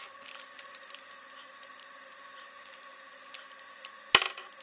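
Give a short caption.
Small plastic keyring Rubik's cube being turned by hand: a run of light clicks as the layers rotate.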